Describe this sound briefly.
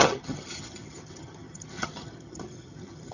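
Cardboard shipping box being opened by hand.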